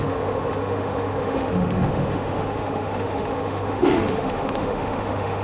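Sugar syrup bubbling and crackling around fried gulab jamun donuts in a nonstick pan, over a steady electrical hum from the induction cooktop. There are two soft knocks, one at the start and one about three and a half seconds in.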